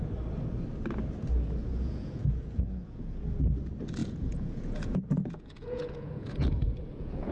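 Rapid plastic clicking of a 2x2 speed cube being turned fast during a solve, in a burst of about a second a little past halfway, followed by a single sharp knock. A steady low rumble of the hall lies underneath.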